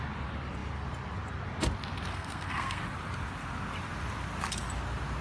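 Car engine idling with a steady low rumble, a sharp knock about two seconds in and a lighter click about five seconds in.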